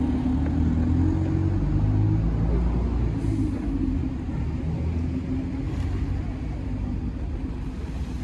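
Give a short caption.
Town street traffic.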